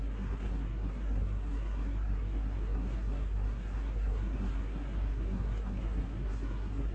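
Boat under way: a steady engine hum with water rushing along the hull and wind buffeting the microphone.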